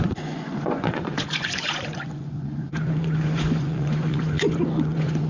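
A few sharp knocks and clicks, then a small boat motor begins a steady low hum about three seconds in and keeps running.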